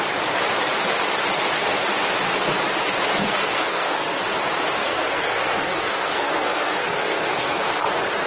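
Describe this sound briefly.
Whitewater rapids rushing steadily.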